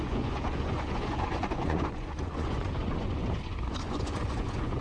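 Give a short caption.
Wind buffeting the microphone and tyres rolling and crunching over a loose gravel trail as a mountain bike descends at speed, with the bike rattling over the rough surface.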